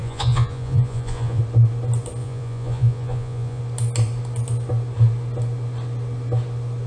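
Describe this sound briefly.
Computer keyboard keys and mouse clicks, scattered and irregular, over a steady low hum.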